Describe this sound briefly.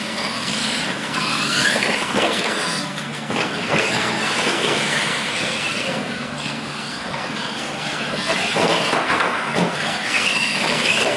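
Electric radio-controlled monster trucks racing across a concrete floor: their motors and gearboxes whine, the pitch rising and falling as they speed up and slow down.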